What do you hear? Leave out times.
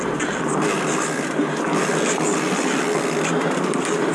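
Off-road vehicle engine running on a muddy trail.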